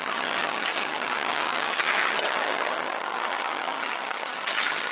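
Ice-hockey goalie's skates and leg pads scraping and sliding across the ice, a steady hiss, with a few sharp knocks, two of them about half a second apart near the middle.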